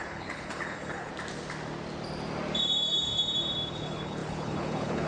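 A volleyball referee's whistle blows once, a steady high note of about a second, roughly two and a half seconds in, the signal for the server to serve. Underneath are the hum and echo of a gym hall.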